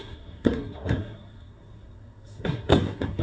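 Clear plastic tackle boxes knocking and clunking as they are set down and slid into a boat's storage compartment. There are a couple of knocks about half a second in and a louder cluster of knocks near the end.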